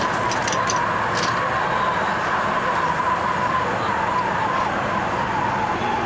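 DÜWAG Kurbelwagen tram under way, heard from the driver's cab: a steady running noise with a high whine that wavers slightly in pitch.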